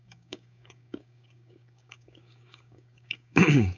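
Mouth chewing a bitten Ferrero Coffee Maestria chocolate, with soft scattered clicks and crunches from the dark chocolate shell. A short vocal exclamation comes near the end, over a faint steady low hum.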